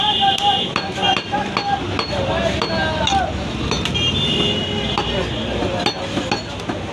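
A butcher's knife and cleaver knocking sharply and irregularly on a wooden tree-trunk chopping block while beef is cut up, about a dozen knocks in all.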